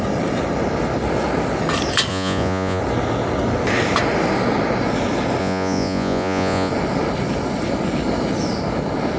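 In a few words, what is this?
gas torch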